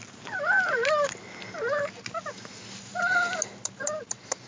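Four-week-old Dalmatian puppy whimpering in a few short whines that rise and fall in pitch, followed near the end by a quick run of sharp clicks.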